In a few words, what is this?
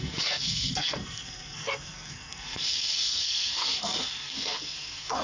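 stirring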